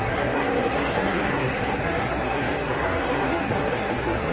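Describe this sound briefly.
Twin turbofan engines of a narrow-body airliner running as it taxis away: a steady rushing noise with a steady whine.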